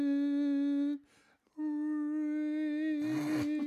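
A man's voice holding a long, steady sung note, breaking off about a second in and taking up the same note again after a short pause. A burst of laughter sounds over it near the end.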